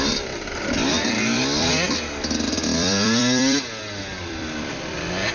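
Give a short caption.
Husqvarna WR 125's 125cc two-stroke engine, an enduro motorcycle ridden on a rough trail. Its pitch climbs and drops again and again with the throttle, with short stretches at steady revs between.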